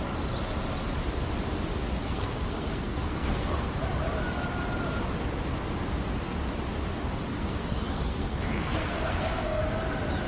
Traffic sound, The train runs through, bird sound
Zoom H2n MS+XY +Spatial audio